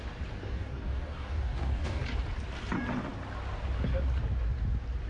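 Small fishing boat on the open sea: a steady low rumble of wind and boat, with water splashing at the surface beside the hull a couple of times.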